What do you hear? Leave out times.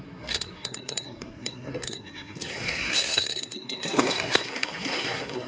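Small spinning reel on an ultralight rod being handled.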